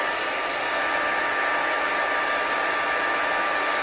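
Handheld hair dryer with a diffuser attachment running steadily, a constant rush of air with a thin steady whine in it, as it diffuse-dries curly hair.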